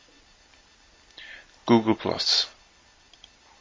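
A few faint computer mouse clicks, separate and brief.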